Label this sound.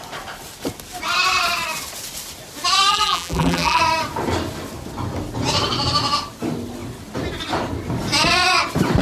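lamb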